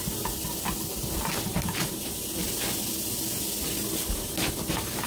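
A few faint, scattered clicks of a wire whisk against a stainless steel bowl as egg yolks and cornstarch are whisked, over a steady low hiss.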